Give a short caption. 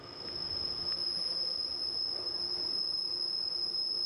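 Shinano Railway 115 series electric train pulling slowly into the platform.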